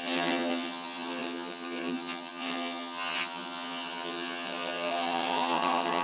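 Motorcycle engine heard from an on-board camera: a few short surges early on as the rider works through a turn, then from about four seconds in a steadily rising pitch as it accelerates away.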